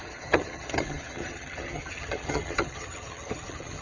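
Ground turkey sizzling in a steel pot as a black plastic spoon stirs and breaks it up, with a few sharp knocks of the spoon against the pot.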